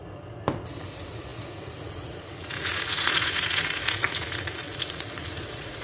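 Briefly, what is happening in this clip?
Hot-oil tadka of cumin seeds, dried curry leaves, garlic and red chilli poured from a pan onto yogurt raita, sizzling as it hits.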